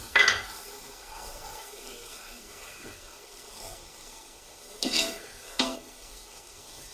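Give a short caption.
Vegetables sizzling in an aluminium pot as chicken stock is poured in.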